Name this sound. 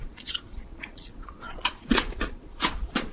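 chewing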